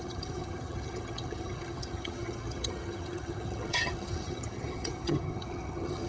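Hot oil bubbling and sizzling steadily in a T-fal electric deep fryer with battered pork chops frying in it. A sharp clack about four seconds in and a louder one just after five seconds, the second as the fryer's lid is snapped shut.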